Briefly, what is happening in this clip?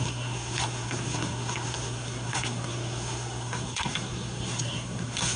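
Scattered light clicks and taps of metal as a gloved hand works at the loosened original oil filter adapter on a big block Chevy engine block.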